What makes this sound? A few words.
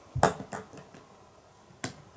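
plastic construction pieces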